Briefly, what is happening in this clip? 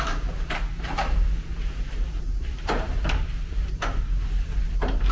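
A handful of short, sharp clicks or knocks at irregular intervals, about seven of them, over a steady low rumble.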